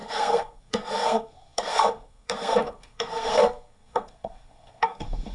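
Hand file scraping across the bevel of an O1 tool-steel pole-lathe hook tool, about six strokes a little under a second apart, each with a ringing note. The strokes stop about three and a half seconds in, followed by a few light clicks.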